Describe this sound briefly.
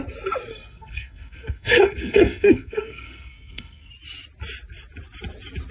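A person laughing.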